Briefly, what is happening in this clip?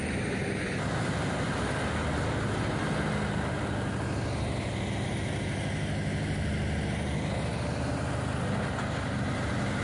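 Bandit Beast horizontal grinder running steadily under load, its Cat diesel engine humming as the machine grinds wood down to sawdust.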